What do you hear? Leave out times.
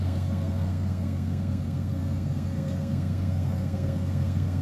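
Komatsu PC210 excavator's diesel engine running steadily under load as the machine works through deep mud.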